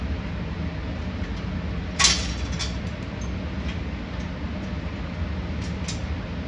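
Metal clinks of hand tools and bolt hardware while brackets are bolted on: one sharp clink about two seconds in and a few fainter clicks later, over a steady low hum.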